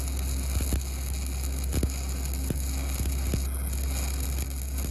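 Shielded metal arc (stick) welding with a 7018 electrode: the arc crackles and hisses steadily, with scattered sharp pops of spatter, over a steady low hum.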